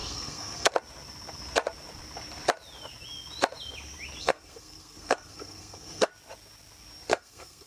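Cleaver slicing a red chili on a plastic cutting board: sharp knocks of the blade striking the board, about one a second, nine in all.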